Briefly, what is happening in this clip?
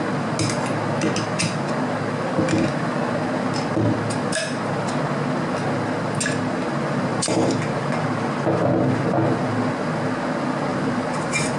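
Irregular metallic clinks and knocks as an air rifle's steel compression tube and piston are worked apart with a screwdriver, about fifteen sharp strikes spread unevenly.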